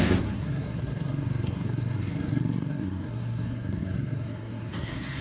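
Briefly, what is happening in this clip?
Homemade Wall-E robot's drive and metal crawler tracks running as it rolls forward: a steady low hum with rapid rattling.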